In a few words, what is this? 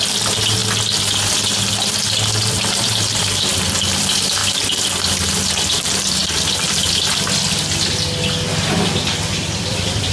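frying fish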